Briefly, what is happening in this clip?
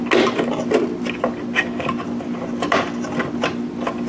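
A PCIe expansion card and its metal bracket clicking and knocking against the PC case and the slot as it is worked into a PCIe slot.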